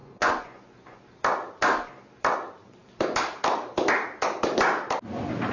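Hand claps, spaced about half a second apart at first, then quickening into a rapid run about three seconds in and stopping abruptly near the end, where a steady wash of background noise comes in.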